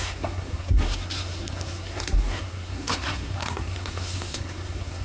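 Trading card handled and slid against a clear plastic sleeve: faint scratchy rustles and light clicks, with a soft low thump about a second in.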